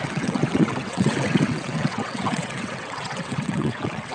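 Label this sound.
lake waves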